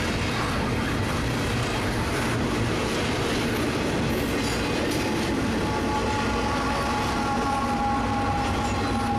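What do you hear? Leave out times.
Double-stack intermodal well cars of a freight train rolling past at close range: a steady rumble and rattle of steel wheels on the rails.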